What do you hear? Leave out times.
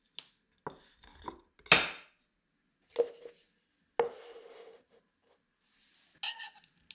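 Scattered knocks and clinks of a kitchen knife, a ceramic plate and a plastic jug as blocks of tofu are moved off the plate into the jug.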